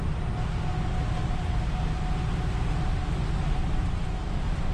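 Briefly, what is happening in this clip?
Isuzu Erga city bus heard from the driver's cab while driving on a wet road: steady low engine and drivetrain rumble with tyre hiss, and a faint steady whine above it.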